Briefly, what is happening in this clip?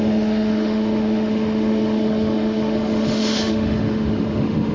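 Hydraulic excavator's diesel engine running steadily at working speed while it lifts a strapped bundle of rebar. A few short hissy, rasping bursts sound over it.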